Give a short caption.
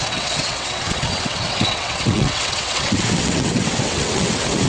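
Strong wind buffeting the microphone in irregular gusts, over the dense steady hiss of a wildfire burning through dry field vegetation.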